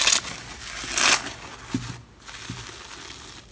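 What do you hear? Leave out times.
Slime being stretched, kneaded and pressed by hand.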